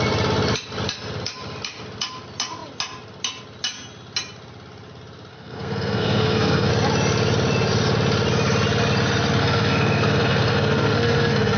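A steady machine running cuts out, then about ten sharp hammer blows on metal land a little under three a second; after a short lull a machine starts again and runs steadily with a constant hum.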